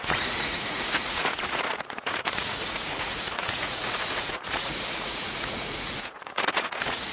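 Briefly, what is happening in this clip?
Corded electric drill running a long bit deep into a block of laminated pallet wood, a steady motor whine over the hiss of the bit cutting.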